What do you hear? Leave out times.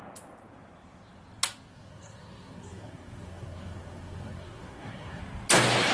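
DPMS Oracle AR-15 rifle firing .223/5.56 rounds from a bench rest.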